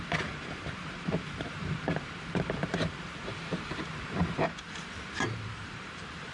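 Hands working a rubber alternator belt over the alternator and fan pulleys: scattered light knocks, taps and scrapes, the sharpest one about five seconds in.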